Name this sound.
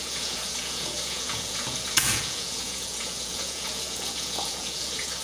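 knife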